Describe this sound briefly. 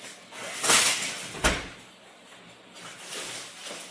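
Plastic wrapping being pulled off and rustled from a cabinet face frame.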